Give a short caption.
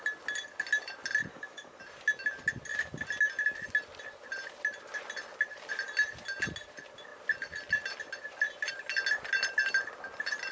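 Small bells on hunting beagles' collars jingling irregularly as the dogs move about working a hare's scent trail.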